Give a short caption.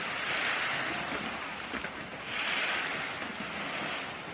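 Fireworks going off in quick succession: sharp bangs and crackling over a constant noise.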